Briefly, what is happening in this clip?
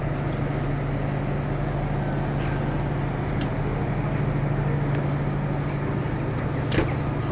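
A steady low engine drone, unchanging.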